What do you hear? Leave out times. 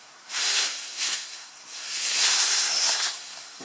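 Dry fallen leaves rustling and crunching in repeated surges as a small RC monster truck ploughs through them, with wind noise on the microphone.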